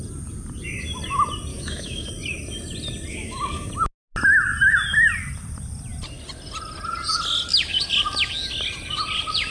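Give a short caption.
Several birds chirping and calling over a steady high-pitched hiss.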